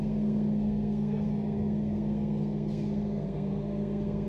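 Transperth A-series electric train running between stations, heard inside the passenger car: a steady electric hum holding one pitch over the low rumble of wheels on the rails.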